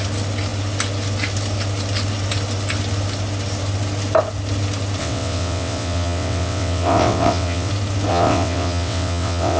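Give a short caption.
Sliced onions sizzling steadily as they fry in a pan on their way to browning.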